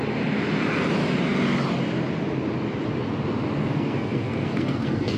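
Road traffic passing: cars, buses and motorcycles, with motorcycle engines running, swelling about a second in.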